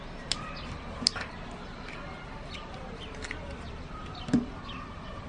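Small folding pocket knife being handled: two sharp clicks, about a second and a second in, as the blade is folded shut, then a louder click with a dull knock near the end as the knife is set down on a wooden table. Faint bird chirps in the background.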